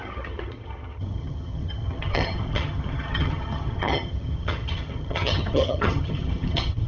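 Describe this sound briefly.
Electric stand mixer running steadily, whisking eggs and sugar in its steel bowl.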